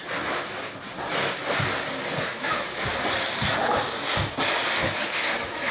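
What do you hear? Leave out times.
Cardboard diaper box being pushed and scraped across a hardwood floor: a continuous rough scraping hiss broken by a few soft knocks.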